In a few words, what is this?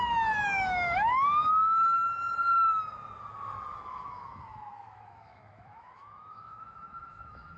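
police siren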